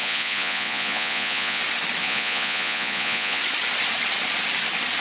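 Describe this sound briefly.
Water streaming and splashing down a surface in many thin falls, a steady even rush with no let-up.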